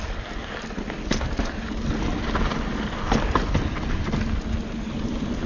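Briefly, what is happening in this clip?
Mountain bike riding down a rough trail: tyres on dirt, and the bike rattling with sharp knocks over rocks and roots.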